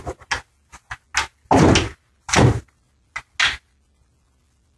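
Window sash lock being handled and set against the vinyl sash's lock rail: a series of about eight short knocks and clicks, two louder thunks in the middle.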